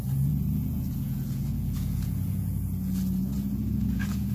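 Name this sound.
engine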